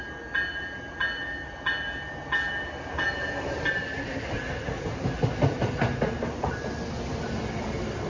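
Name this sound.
train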